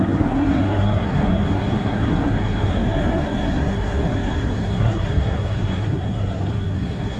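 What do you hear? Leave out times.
Diesel freight locomotive approaching and passing while hauling open wagons.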